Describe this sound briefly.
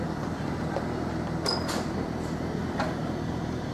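Railway level crossing gates being swung open across the road: a series of sharp metallic clanks and knocks from the gates and their stops.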